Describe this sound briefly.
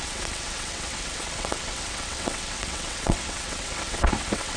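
Hiss from an old film soundtrack, with scattered sharp clicks and pops: about a dozen at irregular intervals.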